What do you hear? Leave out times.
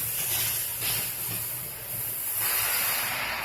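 RACO automatic car wash heard from inside the car.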